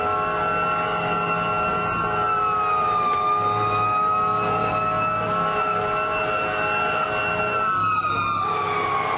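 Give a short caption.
Federal Signal mechanical rotary siren on a fire engine, heard from inside the cab. It is held wound up at a high steady wail with a brief dip.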